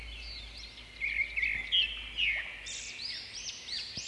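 Small birds chirping, a quick run of short high notes that rise and fall, over a low steady hum, with a light tap near the end.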